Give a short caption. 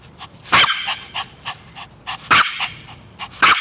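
Toy rat terrier barking: about seven short, sharp barks.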